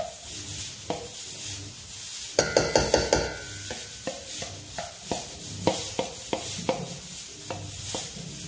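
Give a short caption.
A spoon scraping and stirring mayonnaise into a salad in a stainless steel mixing bowl, a continuous soft scraping with many small ticks.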